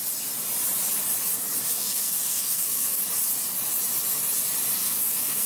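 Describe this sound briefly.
Gas brazing torch flame hissing steadily as it heats the edge of a steel hammer to braze on TufCote hardfacing alloy.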